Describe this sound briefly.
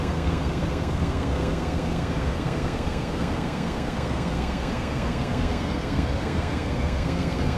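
Several centrifugal air movers (carpet-drying blowers) running together in a steady rushing whoosh with a low hum underneath, drying out a water-damaged building.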